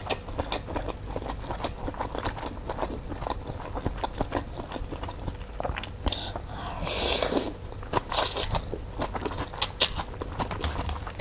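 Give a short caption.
Close-up mukbang eating sounds of bakso meatball noodle soup.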